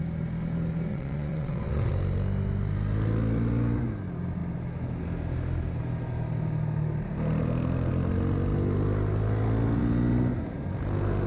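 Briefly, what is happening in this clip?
Husqvarna Svartpilen 401's single-cylinder engine under way, its pitch climbing several times as it accelerates and dropping back between climbs, as with throttle changes and gear shifts.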